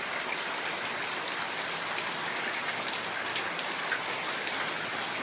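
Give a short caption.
Heavy rain falling steadily on house roofs and running off the eaves, a dense even hiss full of fine drop impacts.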